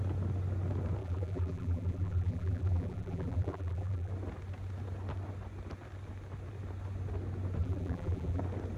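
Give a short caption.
Chevrolet S10 pickup's stock four-cylinder engine and exhaust droning under way, with road and wind noise.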